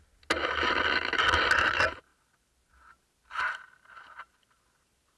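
Footsteps crunching through snow close to the microphone. A loud stretch of crunching lasts about a second and a half, then a shorter, fainter crunch comes about three and a half seconds in.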